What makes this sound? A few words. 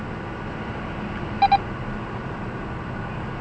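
radar detector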